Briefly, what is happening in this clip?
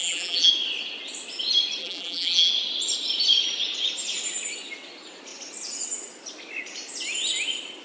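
A chorus of many birds chirping and singing, high-pitched and overlapping.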